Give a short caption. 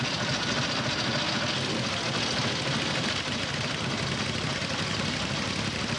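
Vintage motorcycle engine idling steadily, heard close to the exhaust.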